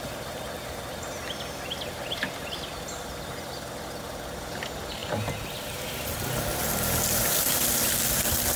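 A vehicle engine running steadily, with a few faint bird chirps; about two-thirds of the way through the sound grows louder as the vehicle moves off, with wind rushing over the microphone.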